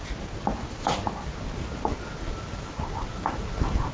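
Chalk writing on a blackboard: a handful of short, sharp taps and scratches at irregular moments as strokes start and end.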